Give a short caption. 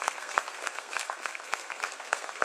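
A large audience applauding, many hands clapping in a dense, steady patter.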